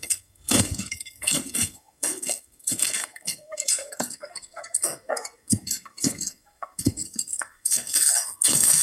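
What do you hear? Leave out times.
A wooden digging stick knocking and scraping into dry, stony soil in irregular strokes.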